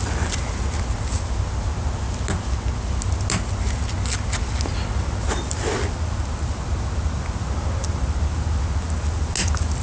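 Thin glass being pressure-flaked with a copper-tipped flaker: short, sharp snapping clicks as flakes pop off the edge, three loud ones (about two seconds in, about three seconds in, and near the end) with fainter small clicks between. The last snap detaches a long flake.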